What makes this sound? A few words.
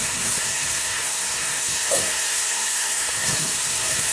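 steam locomotive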